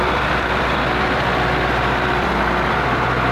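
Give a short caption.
Kubota MX5400 tractor's four-cylinder diesel engine running steadily while it grades dirt with its loader and rear land plane.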